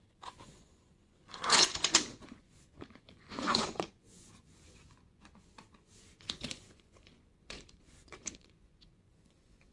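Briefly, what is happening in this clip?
Small glass nail polish bottles being tipped out of a plastic basket onto a bedspread and set out by hand.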